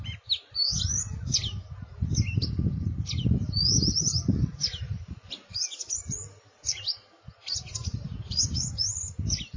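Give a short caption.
Male oriental magpie-robin singing: a long run of varied, clear whistled phrases, the short notes sliding up and down, with brief pauses between phrases.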